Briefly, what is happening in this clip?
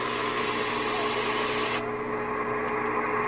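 Receiver static hissing from an Icom IC-735 HF transceiver's speaker over a steady hum.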